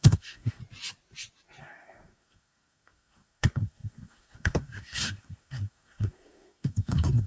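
Typing on a computer keyboard: quick, irregular keystrokes and clicks, with a short pause about two and a half seconds in and a fast run of keys near the end.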